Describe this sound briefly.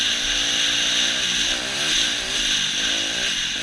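Yamaha YZ250F dirt bike's single-cylinder four-stroke engine heard on board under way. It revs up and drops back again and again as the rider shifts through the gears.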